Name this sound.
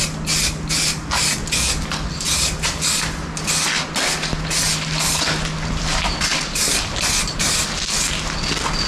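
spray can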